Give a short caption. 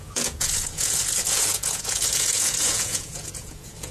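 Knife packaging being handled: rustling and crinkling of a plastic bag and the cardboard knife box, in two louder spells, with scattered sharp clicks and taps.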